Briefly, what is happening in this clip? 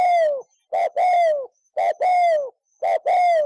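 Spotted dove cooing.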